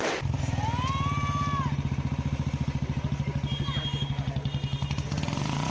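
A sharp bang just after the start, then a vehicle engine running close by with a fast, even throb. A short whistle rises and falls about a second in.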